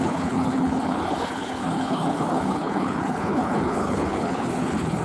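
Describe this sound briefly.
Busy road traffic.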